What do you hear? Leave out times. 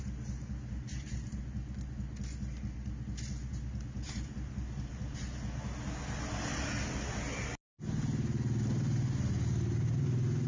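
Motor-vehicle engine hum from street traffic.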